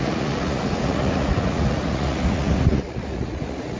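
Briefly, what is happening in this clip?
Surf breaking on a sandy beach, a steady wash of waves, with wind buffeting the microphone.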